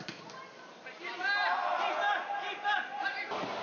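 Distant voices shouting across a football pitch, starting about a second in after a single sharp knock. Near the end the sound changes abruptly to a steady outdoor rush.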